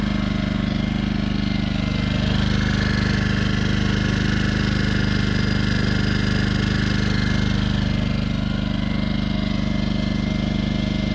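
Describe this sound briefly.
Firman W01785 inverter generator's engine running steadily.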